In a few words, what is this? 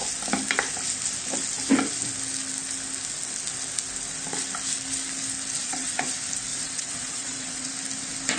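frying onions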